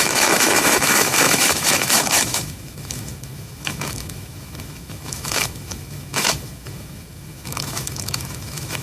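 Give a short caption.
Handling noise from toys and props being moved about.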